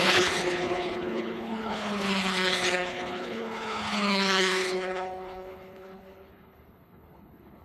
Unnamed Road, Derby, UK - British Motorcycle Grand Prix 2004 ... 125 Qualifying ...
British Motorcycle Grand Prix 2004 ... 125 Qualifying ... one point stereo mic to minidisk ... date correct ... time optional ...
23 July